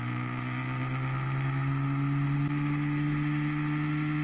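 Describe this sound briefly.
Yamaha motorcycle engine under way, heard from the rider's seat with wind rush.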